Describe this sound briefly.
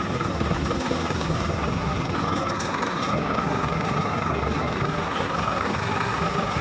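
Small tractor's engine running steadily under load in low range while it pulls a disc plough through dry, clumpy soil.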